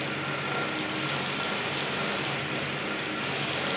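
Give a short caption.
Homemade belt sander driven by a sewing-machine motor, running with a steel knife blade being ground against the abrasive belt. It starts abruptly. Under a steady motor hum.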